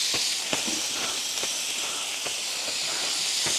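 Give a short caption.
Tandoori chicken legs sizzling on a barbecue grill: a steady hiss.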